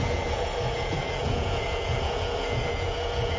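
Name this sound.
RC truck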